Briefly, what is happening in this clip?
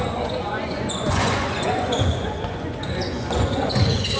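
Basketball dribbled on a hardwood gym floor amid short, high sneaker squeaks and players' shouts, ringing in a large gymnasium.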